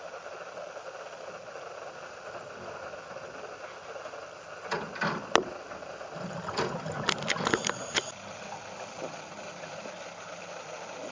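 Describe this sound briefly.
Underwater ambience.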